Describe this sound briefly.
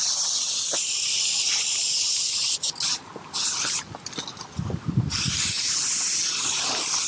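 Aerosol spray paint cans hissing in long sprays, cut off briefly many times as the nozzle is released and pressed again.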